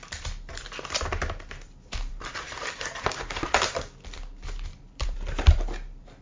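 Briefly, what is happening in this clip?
Foil trading-card packs crinkling as they are handled and stacked, a run of irregular crackles.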